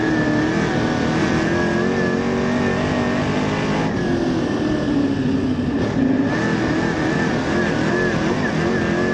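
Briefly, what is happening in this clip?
Crate Late Model dirt race car's V8 engine at race pace, heard from inside the cockpit.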